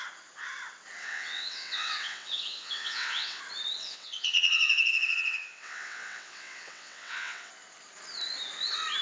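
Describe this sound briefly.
Dawn chorus of several bird species calling and singing together, with harsher short calls among them.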